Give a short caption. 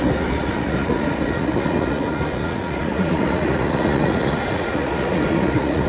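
Heritage diesel-hauled passenger train passing a level crossing.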